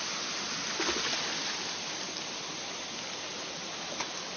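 Steady rush of flowing river water, with a brief voice sound about a second in and a short sharp click near the end.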